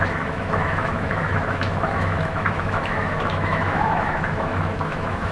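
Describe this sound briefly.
Fish and vegetable curry simmering in an open pan: a steady soft bubbling and crackling.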